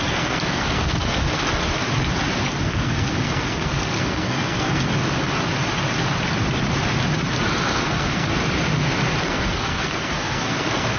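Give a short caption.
Heavy rain pouring down steadily in a thunderstorm's core.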